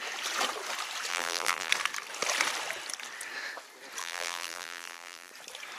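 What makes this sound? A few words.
water splash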